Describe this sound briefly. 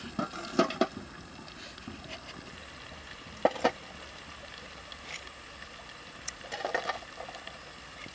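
Scattered clicks, knocks and crackles from a wood fire under a lidded pan and from burning charcoal being set onto the pan's metal lid.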